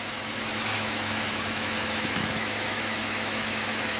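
CNC router's high-frequency, water-cooled spindle running while the bit engraves lines into a wooden board: a steady hum with an even hiss over it, slightly louder for a moment about two seconds in.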